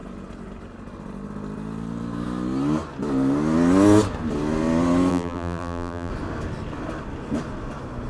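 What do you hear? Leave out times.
Beta RR 300 two-stroke single-cylinder enduro motorcycle engine pulling away at low revs.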